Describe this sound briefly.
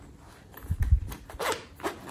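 A fuzzy chenille pencil case being handled.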